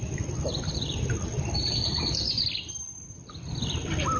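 Birds calling with repeated short chirps, some falling in pitch, over a steady high insect drone and a low rushing background noise.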